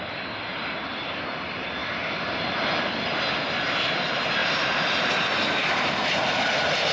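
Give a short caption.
Boeing 767-300ER airliner on final approach passing close overhead.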